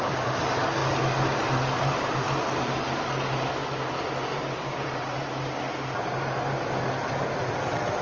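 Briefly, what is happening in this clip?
Model trains running round the layout's track loops: a steady whirr and rumble of small electric motors and wheels on rail, with a low hum.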